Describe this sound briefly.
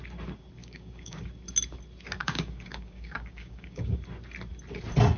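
A brown tabby cat eating from a glass bowl, chewing its food in irregular clicks, with louder bouts of crunching now and then.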